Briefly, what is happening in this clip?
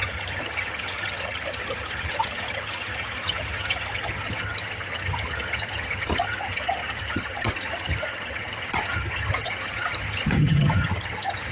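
Shallow stream trickling over rock, a steady wash of water. Scattered light clicks and knocks of sticks being handled and tied run through it.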